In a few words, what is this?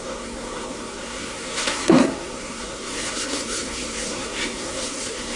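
shoe last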